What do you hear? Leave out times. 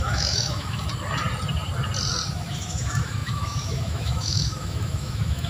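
Wild birds calling.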